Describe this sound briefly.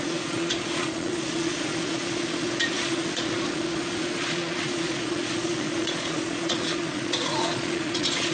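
Flat noodles and vegetables sizzling in a steel wok as they are stir-fried, with the spatula scraping and clicking against the wok at irregular moments throughout. A steady low hum runs underneath.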